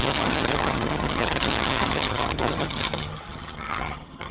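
Loud, steady rushing noise of a moving vehicle, road and wind noise picked up by a dashcam microphone, with no distinct impact.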